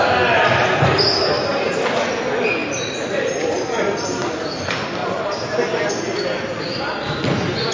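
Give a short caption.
Futsal game play in a large, echoing sports hall: the ball thudding off feet and the wooden floor amid players' shouts and calls.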